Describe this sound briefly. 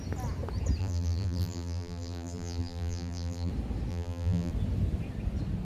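Outdoor ambience with a steady low rumble.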